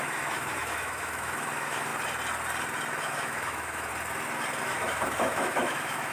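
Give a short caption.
Small stationary petrol engine running steadily, turning a horizontal feed mixer through a worm gearbox while the mixed feed is emptied out of the bottom chute.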